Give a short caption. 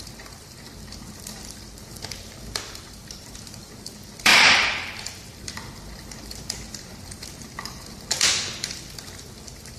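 Wood fire burning in a fireplace.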